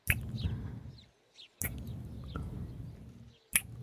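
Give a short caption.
Close-miked kisses.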